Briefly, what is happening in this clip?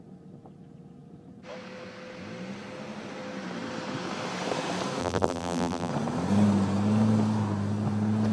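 Mercedes-Benz G-Class off-roader's engine pulling at low speed up a rocky slope.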